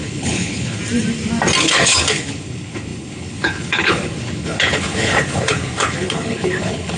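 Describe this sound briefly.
Irregular metal clinks and scrapes of pliers and brake parts as a car's rear drum brake shoes, springs and pins are worked off the backing plate.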